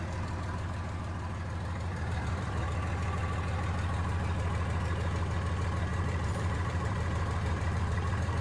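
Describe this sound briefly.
Newly overhauled Mercedes-Benz engine running steadily.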